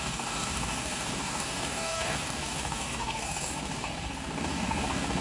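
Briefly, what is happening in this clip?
Engine-driven home-built bandsaw mill running steadily as a teak log on its carriage is fed into the blade, a continuous machine drone with blade noise.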